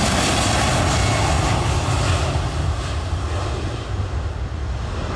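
Jet aircraft engines moving away after passing by: the high whine has already faded, and about halfway through the hiss dies off too, leaving a low rumble.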